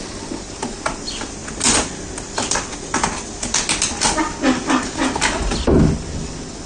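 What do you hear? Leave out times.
Kittens' claws scratching and scrabbling on rolled-up woven carpets, in irregular bursts of faint crackling clicks.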